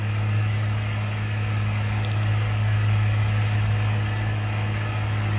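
A JCB Fastrac 3230 tractor running steadily under load while tilling soil with a rotary tiller: a constant low, even engine drone.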